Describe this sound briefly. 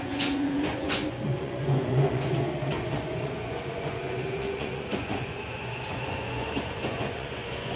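Tokyu 1000 series train's GTO-VVVF traction inverter and motors whining as it accelerates away from a station, several tones climbing in pitch with speed over the wheels' rolling noise.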